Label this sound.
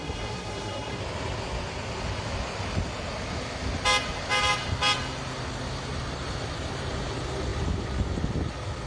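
vehicle horn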